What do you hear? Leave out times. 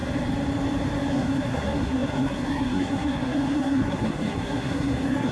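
Coal train hopper wagons rolling past on the rails: a loud, steady rumble with a constant drone, unbroken throughout.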